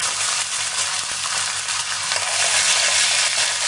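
Chana dal sizzling in hot oil with mustard seeds and curry leaves in a kadhai, a tadka tempering, with a spoon stirring through it near the end.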